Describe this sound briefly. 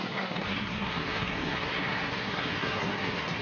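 Mi-35 attack helicopter flying low: steady rotor noise under the high whine of its twin turboshaft engines.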